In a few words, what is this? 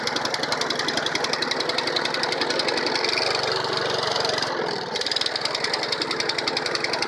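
lawn mower engine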